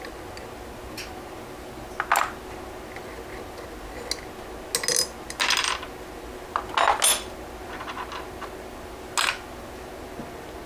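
Short metallic clinks as a screwdriver and small carburettor parts are handled and set down against a motorcycle carburettor rack and workbench, about half a dozen scattered through, the loudest about seven seconds in.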